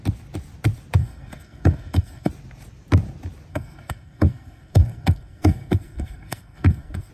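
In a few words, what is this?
knife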